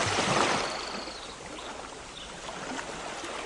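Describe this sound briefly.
Sea waves washing onto a beach.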